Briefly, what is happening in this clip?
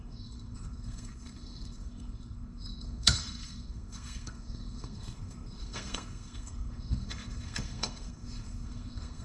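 Light metal clicks and small squeaks of hand work on a Detroit Diesel 2-53 cylinder head with a valve spring compressor, fitting the valve springs.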